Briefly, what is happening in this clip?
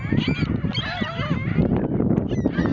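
A flock of gulls calling over one another: a dense, constant jumble of short squawks and cries.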